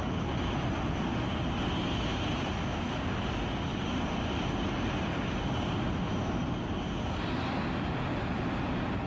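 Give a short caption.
Steady rumble and rush of an E5 series Shinkansen bullet train running at high speed, heard from inside the passenger cabin.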